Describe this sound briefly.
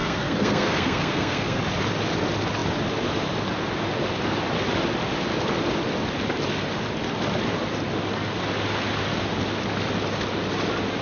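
Waves and surf with wind buffeting the microphone, over the steady low drone of a flybridge motor yacht's engines as it runs through rough inlet water.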